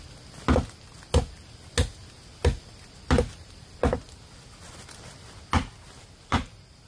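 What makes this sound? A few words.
chopping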